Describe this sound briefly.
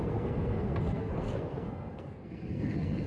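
Leadville, Colorado & Southern passenger train rolling past on the rails, its cars rumbling and clattering.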